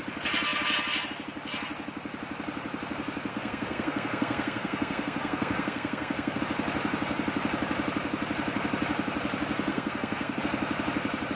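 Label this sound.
circular saw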